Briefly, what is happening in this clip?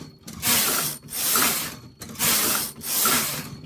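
Brother knitting machine carriage pushed back and forth across the metal needle bed, knitting plain rows: ten quick passes, roughly in pairs.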